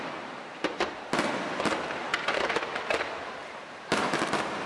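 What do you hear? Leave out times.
Fireworks display: a rapid, almost unbroken barrage of shell bursts and crackling.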